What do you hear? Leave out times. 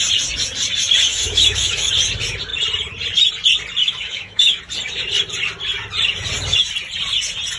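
A flock of budgerigars chattering and chirping without a break.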